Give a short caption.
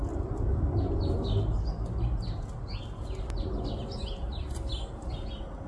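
Small birds chirping in a tree.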